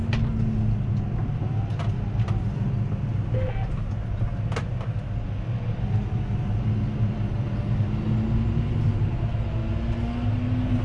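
Tractor engine running under ploughing load, heard from inside the cab; its pitch sags slightly in the middle and then comes back up. A few sharp clicks sound over it.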